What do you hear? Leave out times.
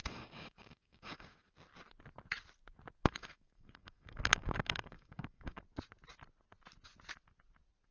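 A dog nosing at a camera in the snow: irregular scrapes, scratches and crunches of its muzzle and snow rubbing against the camera body.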